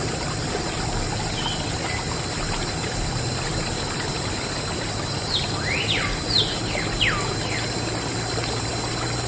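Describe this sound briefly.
A thin stream of water pouring and trickling steadily onto a toy tractor.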